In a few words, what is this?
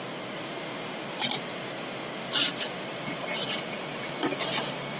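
computer mouse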